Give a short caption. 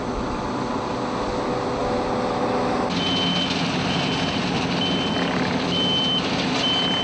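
Asphalt paving machinery working: the diesel engines of a paver and a tipper truck run steadily.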